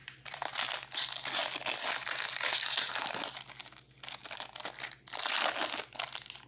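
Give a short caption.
Foil wrapper of an Upper Deck Metal Universe hockey card pack crinkling as it is opened and crumpled by hand.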